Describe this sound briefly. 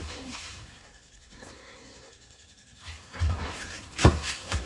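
Scattered thumps and knocks of someone walking about inside a boat's cabin.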